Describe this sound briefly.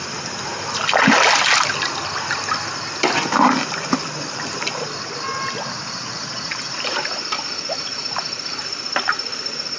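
Shallow river water splashing and sloshing in separate bursts as someone wades in it and lifts freshwater mussels out by hand, with a steady high thin drone in the background.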